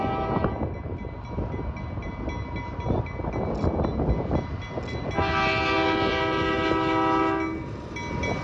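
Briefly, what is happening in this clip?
A CN freight train's diesel locomotive horn sounds long, long, short, long, the grade crossing signal, as the train approaches and passes. The last long blast is lower in pitch than the first ones. After it the locomotives' diesel engines rumble past, with wheels on the rails and wind on the microphone.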